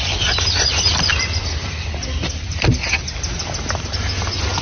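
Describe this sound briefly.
Fillet knife cutting the cheeks out of a walleye's head.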